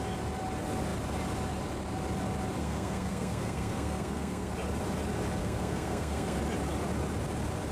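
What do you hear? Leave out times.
A boat's engine drones steadily underway, heard from on board, over a constant rush of noise from wind and water, with a faint steady whine.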